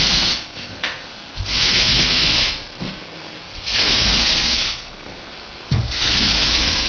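Paint roller on an extension pole rolling wet paint across a plaster ceiling in the final finishing pass: four strokes about two seconds apart, each a hiss lasting about a second.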